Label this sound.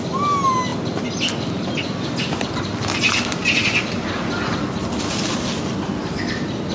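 bird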